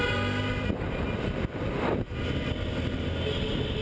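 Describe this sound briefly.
Many car horns honking at once in celebration, overlapping nearly without pause at several pitches, over traffic and wind rumble on the microphone of a moving vehicle.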